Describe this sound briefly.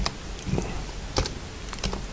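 Slow typing on a computer keyboard.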